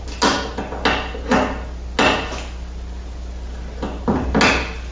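A notched scraper spreading thickened epoxy on the scarf joint of ash boards: six short scrapes in two groups, each starting sharply and fading quickly.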